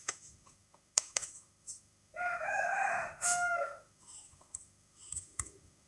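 A faint, drawn-out animal call heard once, about two seconds in and lasting about a second and a half, with a few faint clicks before it.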